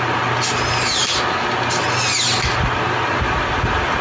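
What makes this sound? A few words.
servo motor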